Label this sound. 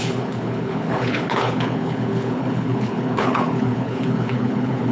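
kitchen sounds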